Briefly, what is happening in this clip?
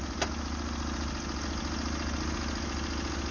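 Norwood HD36v2 band sawmill's gas engine starts and runs steadily.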